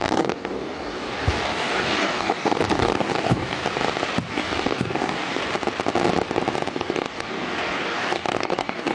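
Fireworks finale: aerial shells bursting in quick succession, a dense barrage of bangs and crackle without a break.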